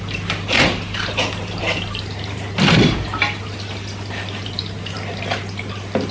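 Glass terrarium front doors being opened, with a click near the start and a louder knock about two and a half seconds in, then faint dripping and sloshing of water as a plastic cup is dipped into the tank to scoop out shrimps.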